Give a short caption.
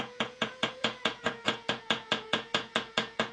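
Hammer rapidly tapping a wooden crosspiece down into the glued slot of a wooden pedestal, seating the joint.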